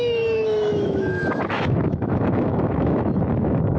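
A rider's long 'whooo' cry sliding slowly down in pitch for about a second and a half, then wind buffeting the microphone as the flying-scooter car swings round.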